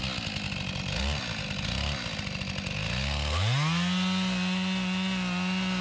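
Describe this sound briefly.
Gas-powered Stihl chainsaw cutting into the base of a large poplar trunk.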